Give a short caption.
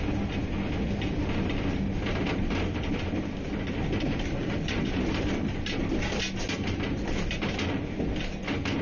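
Train running along the track: a steady rumble with many irregular clacks from the wheels over the rails and turnouts.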